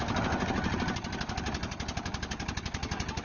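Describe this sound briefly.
Concrete mixer's engine running steadily with a fast, even beat, its drum turning.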